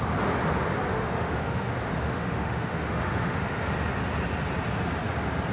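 Steady low rumble and rushing noise inside the cabin of an Airbus A320neo airliner on the ground.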